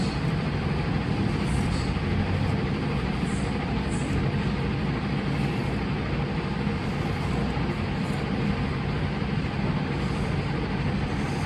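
Steady low rumbling noise with no rise or fall, and a couple of faint high ticks near the end.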